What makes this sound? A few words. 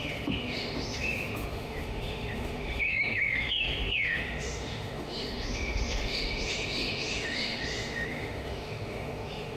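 bird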